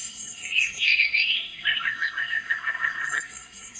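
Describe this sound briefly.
Several birds singing and chirping, with high twittering calls throughout.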